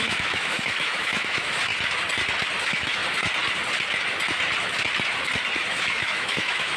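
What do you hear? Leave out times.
Underpick power loom with a jacquard harness weaving, a fast steady clatter of shuttle picks and sley beat-up strokes that keeps on without a break.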